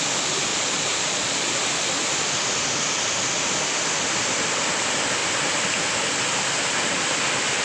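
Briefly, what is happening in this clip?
Waterfall cascading down rock: a steady, even rush of falling water.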